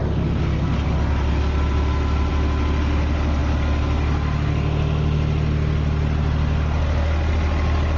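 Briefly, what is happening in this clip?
UTB 445 tractor's diesel engine running steadily, heard from inside the cab, with a couple of sharp knocks.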